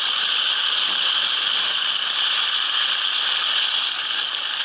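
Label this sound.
skis on snow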